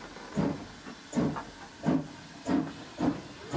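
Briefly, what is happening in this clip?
GWR 0-6-0 pannier tank steam locomotive No. 1369 starting away with its train.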